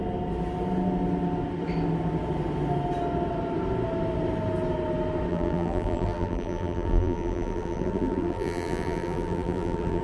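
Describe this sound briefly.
Running sound inside a Keikyu 1500-series electric train car with Mitsubishi GTO-VVVF control: a steady whine from the inverter and traction motors over wheel and rail rumble.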